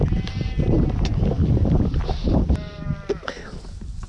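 Two sheep bleats: the first, about a second long, starts just after the beginning, and a shorter one comes near three seconds. Footsteps on a dry dirt path and a low wind rumble on the microphone run underneath.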